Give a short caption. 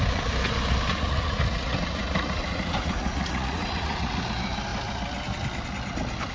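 Maruti Suzuki Swift hatchback driving around on dry gravelly ground, its engine running steadily.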